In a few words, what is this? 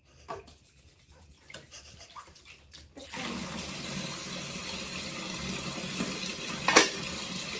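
water tap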